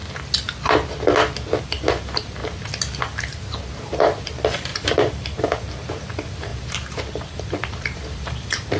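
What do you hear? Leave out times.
A person crunching and chewing pieces of baked clay (smoky clay and broken clay pot). Irregular sharp crunches between quieter chewing.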